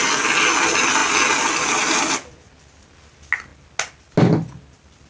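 Aerosol can of whipped cream spraying with a steady hiss that cuts off abruptly about two seconds in. Then come two light clicks and a single sharper, louder knock.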